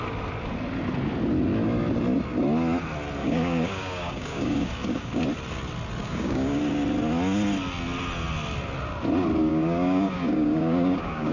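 Yamaha 250 dirt bike engine revving hard in a race, its pitch climbing and then dropping again every second or two as the throttle is opened and closed.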